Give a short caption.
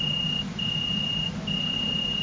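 An insect singing at night.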